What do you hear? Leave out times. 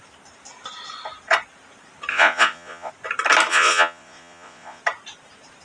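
Sharp clicks and light taps at uneven intervals, with faint rustling, from hands working at the hinged glass bezel of a drop dial clock.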